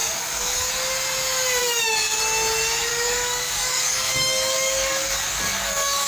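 An electric power tool's motor running with a steady whine that sags and recovers slowly in pitch, over a hiss, in the manner of a motor under a changing load.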